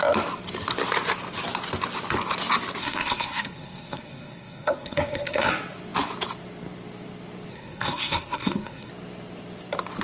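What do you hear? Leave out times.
Unboxing handling sounds: plastic parts and tubing lifted out of a cardboard box and set down on a stone countertop, with scattered rustling and scraping of cardboard and a few sharp plastic clicks and knocks.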